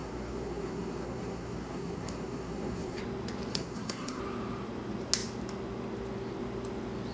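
Thin plastic credit-card folding knife being bent and folded into shape by hand: a few small, sharp plastic clicks and snaps in the second half, the loudest about five and a half seconds in.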